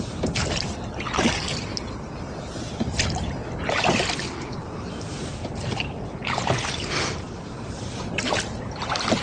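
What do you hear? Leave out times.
Rowing a flat-bottomed wooden rowboat.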